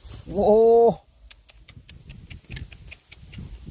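A man's drawn-out exclamation "oh" about half a second in, then a few seconds of faint, scattered clicks and rustles as hands pick eggs out of a nest in the grass.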